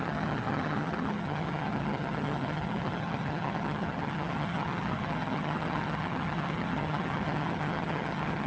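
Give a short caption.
Helicopter in flight heard from inside the cabin: a loud, steady engine and rotor drone with a faint high whine.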